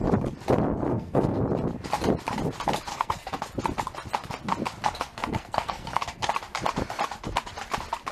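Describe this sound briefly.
Hoofbeats of a ridden horse moving at a brisk pace: a rapid, even run of hoof strikes.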